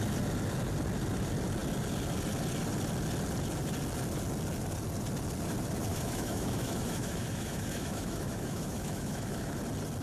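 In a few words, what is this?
aircraft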